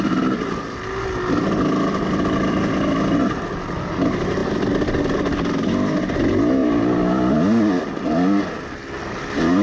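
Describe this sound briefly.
Kawasaki KX250 two-stroke dirt bike engine ridden on a trail, its pitch rising and falling as the throttle is opened and closed.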